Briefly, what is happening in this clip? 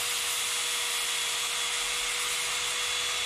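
Handheld power tool running steadily at high speed with a constant whine and grinding hiss, grinding down small tabs on a breather fitting.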